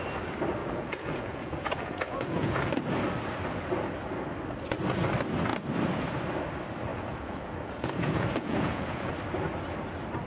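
Aerial fireworks shells launching and bursting in quick succession: a continuous run of booms and crackles with no pause, the heaviest bangs coming about two and a half, five and eight seconds in.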